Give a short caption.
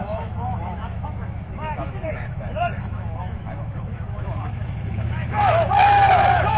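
Indistinct shouting and calls from football players and sideline teammates, over a steady low rumble.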